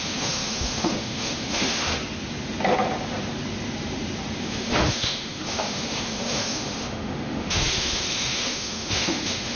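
PET bottle blow moulding machine blowing and venting compressed air: repeated sharp hisses of air, the longest about a second near the end, with a few clunks from its pneumatic cylinders.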